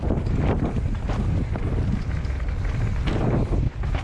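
Mountain bike descending a rocky dirt trail at speed: wind buffeting the action camera's microphone over tyre rumble and the rattle and knocks of the bike hitting rocks and bumps.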